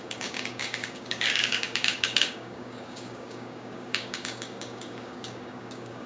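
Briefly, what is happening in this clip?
Handling sounds from twisting a twist tie around a yarn-and-foam spawning mop.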